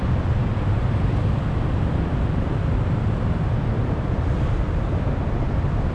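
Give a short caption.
Motorcycle taxi riding through city traffic: a steady low rumble of engine, tyre and wind noise that keeps an even level throughout.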